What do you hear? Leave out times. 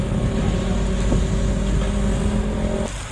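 Tandem road roller running on a new road surface, a dense, loud machine noise.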